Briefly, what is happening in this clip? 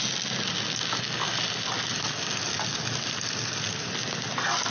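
Potato-and-onion pakoras deep-frying in hot oil in an iron karahi: a dense sizzle with scattered crackles.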